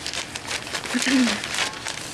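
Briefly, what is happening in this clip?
Crinkling and rustling of a shopping bag as hands dig through it for an item, in irregular crackly bursts.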